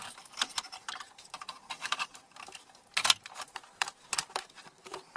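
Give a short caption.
Plastic clicks, knocks and rattles as wiring connectors are plugged into a VW T5 heater and blower control unit and the unit is worked into the dashboard.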